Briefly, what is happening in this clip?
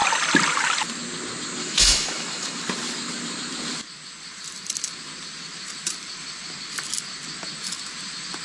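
Rainforest insects trilling steadily in high, even tones.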